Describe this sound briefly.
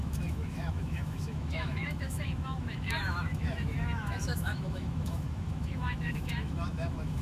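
Steady low rumble of a car running, heard from inside its cabin, with faint voices murmuring at times.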